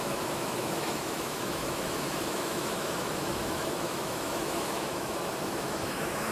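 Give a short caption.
Steady machinery and air-handling noise of an SMT circuit-board assembly workshop, with a few faint clicks.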